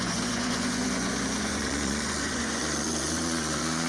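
Diesel engine of a tracked self-propelled howitzer running as the vehicle drives off, a steady drone whose pitch rises and falls slightly.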